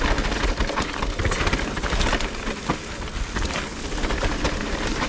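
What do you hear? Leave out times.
Mountain bike riding down a rough, rocky trail: tyres crunching and the bike rattling and clattering over the bumps, with a steady low rumble of wind on the action camera's microphone.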